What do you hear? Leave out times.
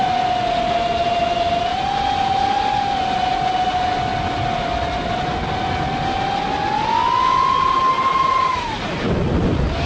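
FPV quadcopter's motors and propellers whining at a steady pitch, with wind rush on the onboard camera's microphone.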